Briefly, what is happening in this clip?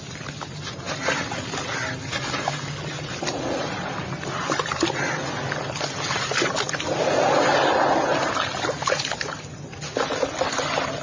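Hands crushing and crumbling wet, gritty dirt chunks in a basin of water.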